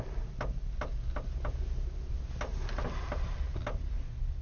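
About ten light clicks and taps at irregular intervals over a low, steady hum.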